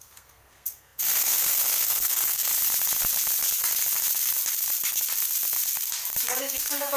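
Water sprinkled on a hot dosa tawa sizzling. The sizzle comes on suddenly about a second in and fades slowly. This is the hot griddle being dampened before the next dosa's batter is poured.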